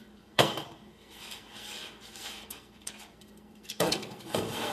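Metal clatter of a steel hard drive cage in a sheet-steel server case. There is one sharp click about half a second in, then near the end a spell of rattling and scraping as the cage is grabbed and shaken to test that its screwed-on brackets hold.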